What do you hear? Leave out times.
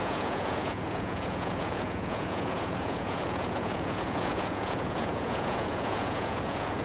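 Vehicle cruising at highway speed: a steady engine drone under heavy wind rush on the microphone.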